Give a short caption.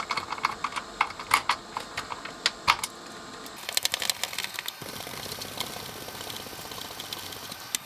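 Screwdriver driving screws back into an amplifier's metal chassis and circuit board.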